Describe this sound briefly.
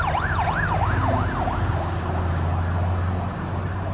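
Scania turntable ladder fire engine pulling away.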